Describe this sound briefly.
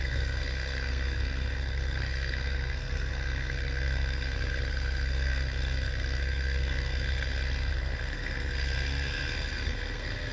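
Minneapolis-Moline GVI tractor's six-cylinder engine running steadily under load as it pulls down the track.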